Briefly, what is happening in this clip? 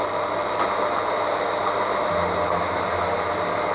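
Electric hand mixer running, its beaters whipping a thick cottage-cheese casserole batter in a bowl, with a steady motor whirr.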